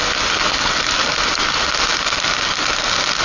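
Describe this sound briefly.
T-bone steak sizzling in a wire grill basket over campfire coals: a steady hiss with scattered sharp pops and crackles.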